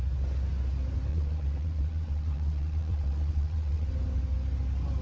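Narrowboat's diesel engine running steadily, a deep, even rumble heard inside a brick canal tunnel.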